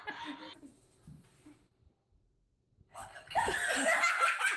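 Brief laughter trails off, then after a short near-silent gap a young girl bursts into loud, high squeals and laughter about three and a half seconds in.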